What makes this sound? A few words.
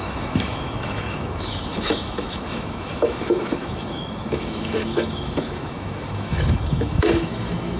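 bird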